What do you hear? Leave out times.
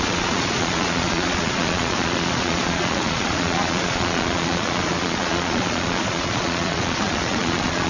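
Asik-Asik Falls: many streams of water pouring down a cliff into a rocky river, making a steady, even rush that never changes.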